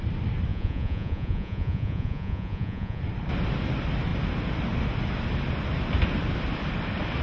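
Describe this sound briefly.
Hurricane Katrina's wind blowing hard over churning storm-surge water, with heavy wind rumble on the microphone.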